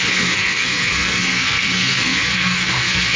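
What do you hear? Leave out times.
Bathroom faucet running hot water in a steady stream.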